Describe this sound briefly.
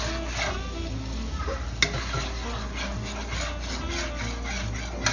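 Spatula stirring and scraping through a thick mushroom cream sauce in a hot cast-iron skillet, with frequent sharp clicks of the spatula on the pan over a light sizzle. A steady low hum runs underneath.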